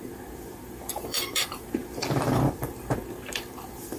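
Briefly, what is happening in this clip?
A person eating a breaded chicken nugget: faint chewing and mouth clicks, mostly very quiet.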